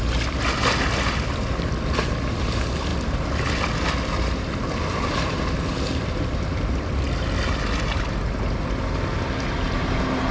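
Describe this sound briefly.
Wind rushing on the microphone over the wash of water.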